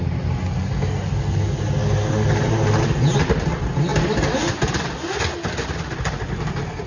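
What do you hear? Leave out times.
Drift car engines revving, their pitch rising and falling.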